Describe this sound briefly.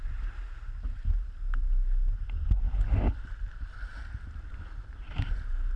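Wind buffeting the microphone and water rushing and slapping along the hull of a small open sailing boat, a Drascombe Gig, under sail in choppy water, with scattered sharp splashes.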